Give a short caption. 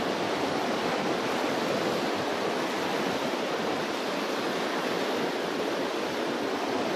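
Ocean surf breaking on the shore.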